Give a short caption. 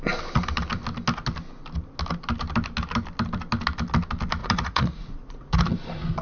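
Typing on a computer keyboard.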